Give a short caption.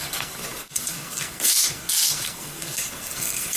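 Short scraping and rubbing sounds of small board pieces being handled and pressed onto a cardboard sheet, in a few brief clusters, over a faint low hum.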